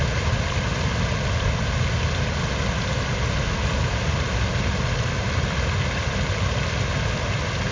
新板都會公園, Banqiao Dist., New Taipei City - Fountain
Fountain, Traffic Sound
Zoom H4n +Rode NT4
Banqiao District, New Taipei City, Taiwan, 29 November